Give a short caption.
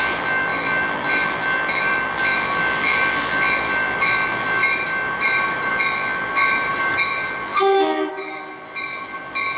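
A train running past with its horn sounding and its wheels clattering over the rail joints. Steady high tones run through most of it.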